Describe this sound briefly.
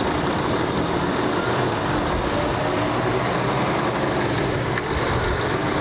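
Diesel engine of a Scania R-series truck hauling a car-transporter trailer, running as it moves off slowly.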